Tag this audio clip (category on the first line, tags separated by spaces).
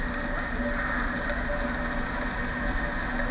Soundscapes > Nature
nature weather-data soundscape modified-soundscape natural-soundscape raspberry-pi field-recording data-to-sound phenological-recording artistic-intervention